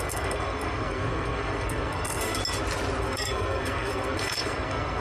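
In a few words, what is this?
glass bowl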